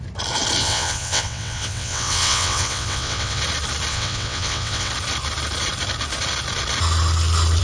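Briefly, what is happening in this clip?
Garden hose being handled and screwed onto the pressure washer's water inlet, with scattered clicks and scrapes.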